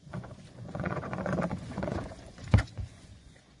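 A steel log chain rattling and clinking as it is lifted and handled, with one sharp metal clank a little under three seconds in, the loudest moment.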